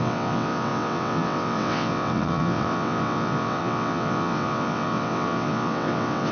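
Steady machinery hum with a constant high whine running through it, and a few faint clicks as wire terminals are pushed onto an air-conditioning contactor.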